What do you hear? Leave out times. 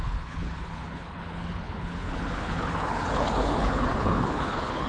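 Toyota Camry XV80 2.5-litre hybrid on the move.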